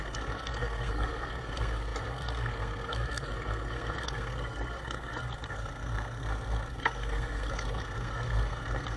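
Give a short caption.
Steady riding noise picked up by a bicycle's handlebar-mounted camera: low wind and road rumble on the microphone, with the traffic queued alongside and scattered small clicks.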